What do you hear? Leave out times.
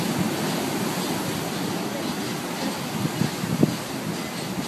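Rough sea surf breaking and washing against concrete tetrapods on a breakwater: a steady rush of water with a few louder crashes.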